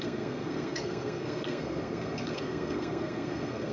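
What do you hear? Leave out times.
Steady rushing noise of the forge burner running in the blacksmith shop while a freshly normalized steel knife blade cools in air.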